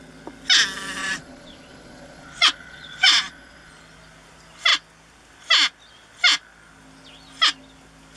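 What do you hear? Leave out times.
North American porcupine calling.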